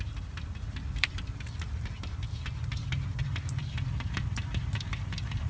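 Persian cat's paws tapping and scratching against a glass pane, an irregular run of light ticks over a steady low rumble.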